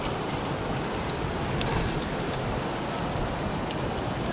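Steady rushing rumble on a body-worn action camera's microphone, with a few light metallic clicks from the via ferrata lanyard's carabiners.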